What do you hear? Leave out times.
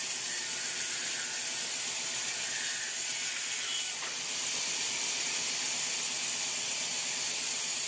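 Sawmill band saw ripping a teak log on its carriage: a loud, steady, hissing noise of the running blade cutting through the wood.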